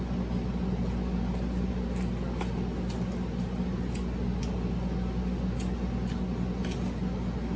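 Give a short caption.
Steady low background hum, with scattered faint clicks and smacks of someone eating fried fish by hand.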